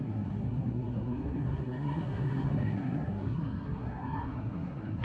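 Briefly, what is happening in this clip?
Inverted roller coaster train running along its steel track overhead.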